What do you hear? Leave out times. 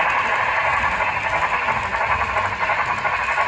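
Sound decoder of an HO-scale Union Pacific steam locomotive playing a steady steam hiss through its small onboard speaker.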